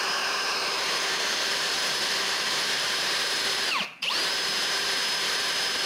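Handheld power drill running a small, freshly sharp bit through a bolt clamped in a vise, boring a safety-wire hole. The motor whine rises as it spins up, stops briefly about four seconds in, then spins up again and runs steadily.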